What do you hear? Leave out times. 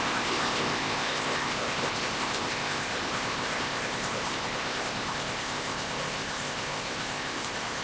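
Steady rain.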